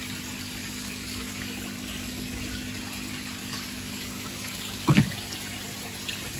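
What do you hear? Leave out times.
Water running and splashing steadily, with a constant low hum underneath.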